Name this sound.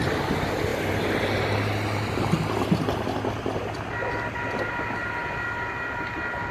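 crossing bell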